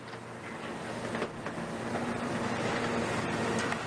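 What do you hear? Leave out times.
Long-front demolition excavator's diesel engine and hydraulics running under load, its pitch shifting now and then, with repeated metallic knocks, clanks and scraping as the steel roof structure is cut and pulled apart.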